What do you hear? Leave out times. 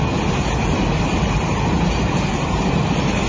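Container freight train's wagons rolling past close by: a steady, loud rumble of steel wheels on the rails.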